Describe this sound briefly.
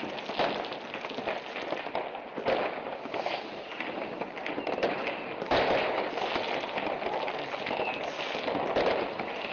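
Many fireworks and firecrackers going off at once across a town: a dense, unbroken crackle of bangs with a few short whistling rockets.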